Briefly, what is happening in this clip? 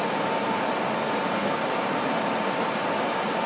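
Steady flight-deck noise of a Boeing 737 descending on approach: a constant rush of airflow and engine noise with a steady high hum running through it.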